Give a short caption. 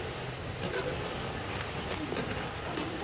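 Spinach pakoras deep-frying in hot oil in a metal pan, a steady sizzle, with a wire skimmer scraping and tapping against the pan as they are turned.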